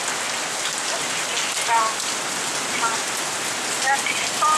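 Steady rain falling, with a few sharp drips splashing close by.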